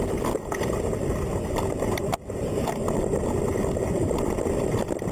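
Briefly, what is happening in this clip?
Mountain bike rolling over a dirt trail, heard through a camera clamped to the handlebars: a steady, loud rumble of tyres and frame vibration with constant rattling clicks from the frame.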